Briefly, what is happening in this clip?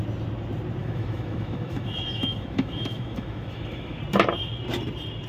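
Plastic printer casing knocking and clattering as it is handled and turned over.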